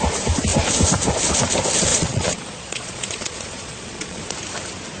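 Hoofbeats of a horse running over grassy ground, a quick run of dull thuds with a hiss of grass and wind over them, cutting off suddenly about two and a half seconds in and leaving only faint ticks.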